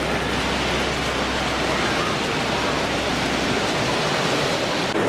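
Steady, even rushing noise with no distinct events, and a faint low hum under it that fades out about four seconds in; the noise turns duller about five seconds in.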